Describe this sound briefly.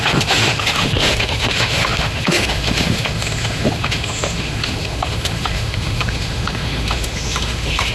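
Pigs, a sow and her piglets, rooting and snuffling in dry dirt and twigs while eating, with soft grunts and occasional short high piglet squeaks.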